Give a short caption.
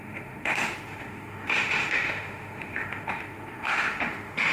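Thin plastic lids being pressed onto small plastic flan cups.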